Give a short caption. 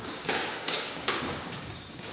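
Squash rally.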